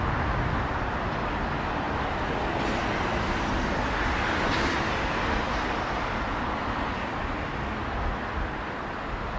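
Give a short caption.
Busy city road traffic.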